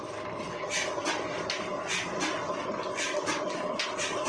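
35 HP Ruston-pattern diesel engine running, heard as sharp beats repeating unevenly, about two to three a second, over a steady mechanical hum.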